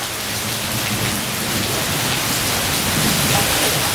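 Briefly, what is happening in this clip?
Heavy rain in a thunderstorm with strong wind: a dense, steady hiss of rain that swells and eases.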